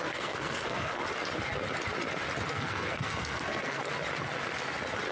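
Heavy rain falling, a dense, steady hiss.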